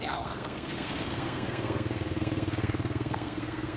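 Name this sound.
motorcycle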